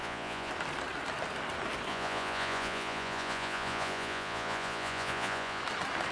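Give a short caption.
HO-scale model train, an EF61 electric locomotive hauling eleven baggage cars, rolling along the track.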